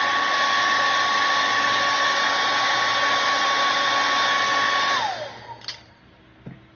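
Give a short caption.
Handheld hair dryer switched on: its motor whine rises quickly to a steady pitch over a steady rush of air.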